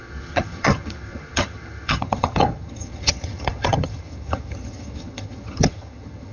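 Small, sharp metal clicks and taps, about a dozen, as a tool works at the strap lug of an old Tissot watch case to free the spring bar and take off the leather strap. They come in uneven groups, loudest about a second in, around two and a half seconds and near six seconds.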